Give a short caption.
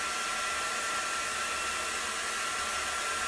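Hair dryer running steadily: a constant rush of air with a steady high motor whine over it.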